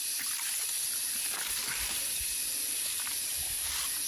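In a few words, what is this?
water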